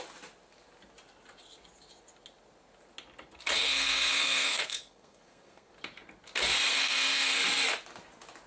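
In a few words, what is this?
power drill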